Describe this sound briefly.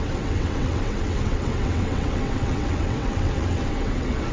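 Steady low rumble of engine and road noise inside a moving bus.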